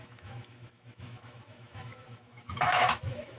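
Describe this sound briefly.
Eggs tapped and cracked on the rim of a glass bowl and a fork knocking against the glass: a scattered series of sharp clicks and knocks.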